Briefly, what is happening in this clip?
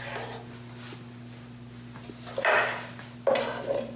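Chef's knives cutting tomatoes on wooden cutting boards.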